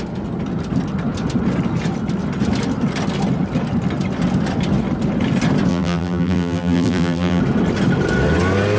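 Ryno Worx RY10 PRO push melter-applicator being wheeled along asphalt while it lays crack sealant: a steady rumble with many small clicks and rattles. About eight seconds in, a louder humming tone with higher gliding tones joins in.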